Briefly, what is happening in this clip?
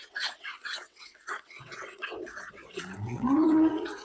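Hand milking a cow into a metal bucket.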